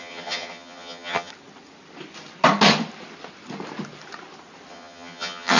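Flipped plastic water bottles landing with two sharp thuds about three seconds apart, with a few faint knocks between.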